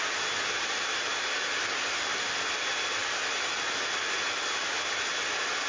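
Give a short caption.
Handheld hair dryer running steadily, a constant rush of blowing air with a faint high whine from its motor.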